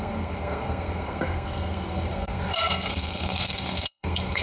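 Whole spices (cinnamon stick, star anise, cardamom pods and cloves) sizzling in hot oil in a pan. The sizzle starts suddenly, loudest at its onset, about two and a half seconds in, and breaks off for a moment just after four seconds.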